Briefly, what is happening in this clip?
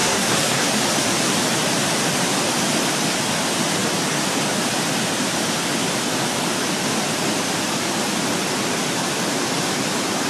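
Steady rushing of a large waterfall in flood, a heavy volume of muddy water pouring over a rock ledge into a gorge.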